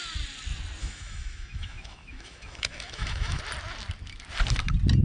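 Baitcasting reel's spool whirring as line pays out on a cast, its pitch falling steadily as the spool slows over about a second and a half. A sharp click comes about two and a half seconds in, and a low rumble grows near the end.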